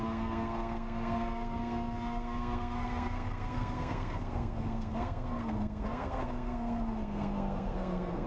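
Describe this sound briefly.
Honda S2000 CR race car's four-cylinder engine, heard from inside the cabin at racing speed. It revs up through the gears, climbing in pitch and falling back at each shift.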